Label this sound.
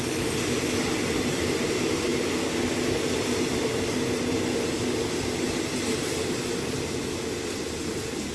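train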